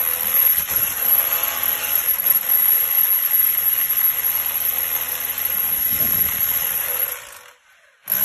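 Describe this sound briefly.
Electric rotary hammer with a chisel bit chipping out the concrete floor around a drain pipe, its motor running steadily with a hammering rattle.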